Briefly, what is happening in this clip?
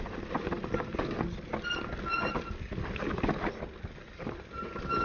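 Mountain bike descending a rocky, gravelly trail: the tyres and frame rattle and knock over rocks under a steady rumble of riding noise. The disc brakes squeal in short high-pitched bursts again and again as the rider brakes.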